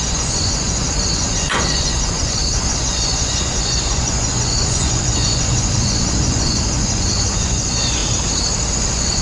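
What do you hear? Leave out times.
Insects chirping in a steady, evenly spaced high pulse, over low camera hum.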